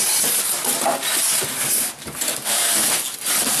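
Foam packing blocks and a creeper's frame scraping and rubbing against a cardboard box as the creeper is slid out, in a few drawn-out scrapes.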